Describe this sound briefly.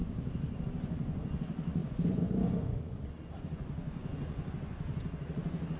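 Street traffic.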